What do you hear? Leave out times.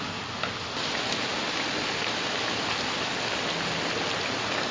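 Panko-breaded banana pieces deep-frying in hot oil, sizzling steadily.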